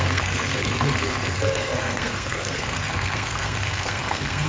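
Chopped red onions frying in hot oil in a wok: a steady sizzling hiss with scattered small crackles.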